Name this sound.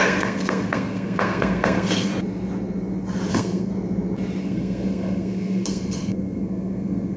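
cake pan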